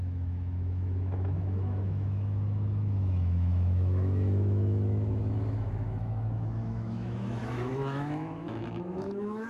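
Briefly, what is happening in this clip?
Car engines revving and accelerating in several short takes that cut in suddenly.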